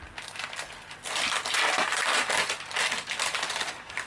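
Eyeliner stencil packaging being handled and opened: a run of small rustles and clicks, loudest about two seconds in.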